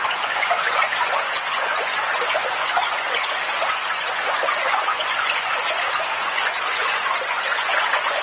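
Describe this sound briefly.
Running water of a stream: a steady, even splashing hiss with no deep rumble.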